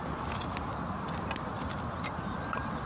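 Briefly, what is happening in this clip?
Thin split wooden sticks clicking and knocking against each other as they are laid over a small, freshly lit wood fire, with a steady low hiss behind.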